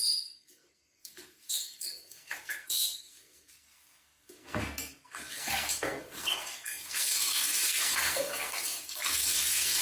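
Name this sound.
pouring water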